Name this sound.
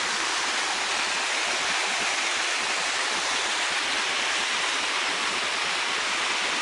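waterfall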